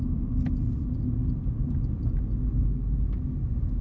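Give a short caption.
Car driving on the road: steady engine hum and low road rumble, the engine note shifting up and down with speed.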